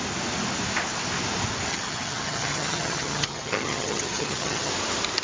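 Steady rush of water and wind from a Gunboat 66 sailing catamaran running at about 20 knots, with two brief clicks.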